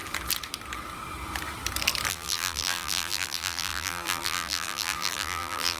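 Aerosol spray paint can fitted with a plastic trigger handle being shaken hard, its mixing ball rattling inside in a fast run of sharp clicks. This mixes the paint before spraying.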